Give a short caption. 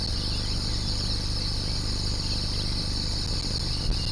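Steady, high-pitched chorus of insects.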